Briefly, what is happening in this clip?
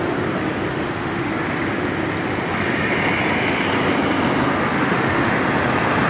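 Road traffic noise.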